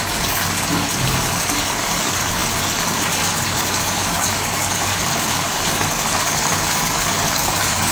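Onion, tomato, capsicum and shredded cabbage frying in oil in a pan: a steady sizzle.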